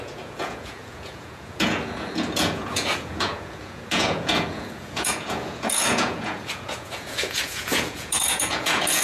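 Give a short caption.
Hand ratchet wrench clicking as it turns a fender mounting bolt, in short runs of rapid clicks with pauses between strokes.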